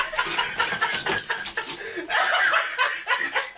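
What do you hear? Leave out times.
Dead silence.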